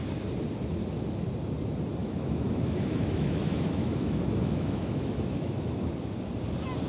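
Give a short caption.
Ocean surf: a continuous rush of waves washing onto the shore, swelling and easing as several waves break.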